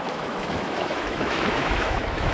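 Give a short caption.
River rapids rushing and splashing against a sea kayak's bow, with wind buffeting the microphone in gusts.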